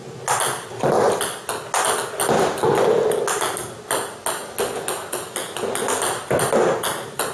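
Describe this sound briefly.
Table tennis serves one after another.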